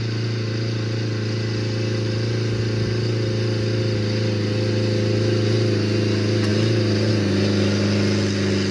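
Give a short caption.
Engine of a self-propelled crop sprayer running steadily as it drives over the field, growing louder as it approaches.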